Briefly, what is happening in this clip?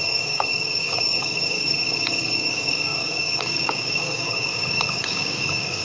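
Steady, unbroken high-pitched insect drone in one constant tone, with a few sharp clicks scattered through it.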